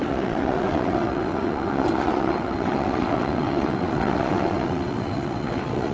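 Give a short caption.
Bombardier Variotram low-floor tram pulling away and moving off.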